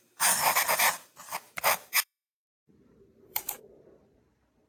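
A quick run of short, scratchy, hissing strokes in the first two seconds, then quiet, broken by a single sharp click about three and a half seconds in.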